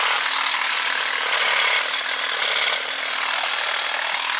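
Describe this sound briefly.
A STIHL hedge trimmer running continuously, its reciprocating blades cutting through spent raspberry canes close to the ground. A steady buzzing hum is broken many times by short dips as stems are cut.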